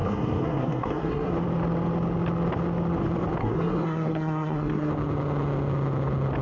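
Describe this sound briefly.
Kawasaki Z900's inline-four engine with a full-system aftermarket exhaust, pulling away and accelerating through the gears: the pitch climbs, drops sharply at each of two upshifts.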